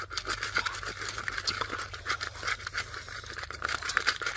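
Close-up eating sounds: food being torn and chewed, a dense run of small crackly clicks over a scratchy hiss.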